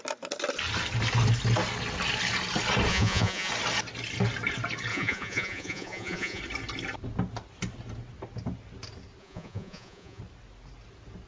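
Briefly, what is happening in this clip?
Cherry tomatoes dropped one by one into a stainless steel bowl, making many small taps and knocks, with the plastic clamshell rattling.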